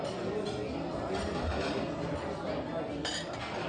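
Cutlery clinking against a dish as salad is scooped up, with a sharper clink near the end, over the murmur of a busy dining room.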